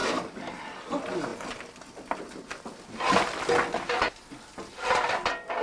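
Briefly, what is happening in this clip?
Shovel scraping and coal clattering on a steam locomotive's tender as the coal is worked forward, in repeated strokes with brief metallic ringing between them.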